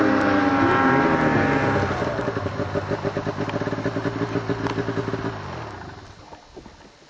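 Snowmobile engine running hard close by, its pitch wavering, then dropping off about five and a half seconds in and fading away as the sled pulls off into the distance.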